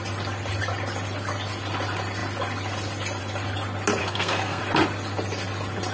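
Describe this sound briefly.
Aquarium water trickling and splashing over a steady low hum.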